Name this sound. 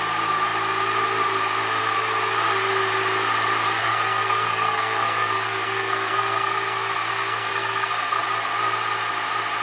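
motorcycle engine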